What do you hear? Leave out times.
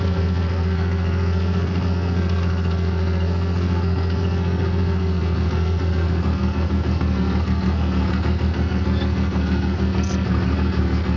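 Snowmobile engine running steadily at an even pitch, heard from on board the moving machine.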